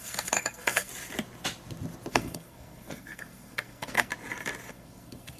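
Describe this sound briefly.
Clicks, clacks and light rattles of a triangle scale being handled on a hard table and fitted into its clear plastic tube case.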